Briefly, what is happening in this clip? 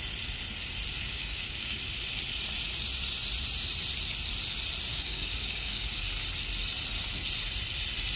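Pop-up lawn sprinkler heads spraying water.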